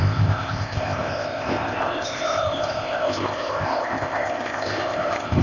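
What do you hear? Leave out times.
Indoor basketball game sound in a large gym: a ball bouncing on the hardwood court among indistinct voices of players and spectators, echoing in the hall.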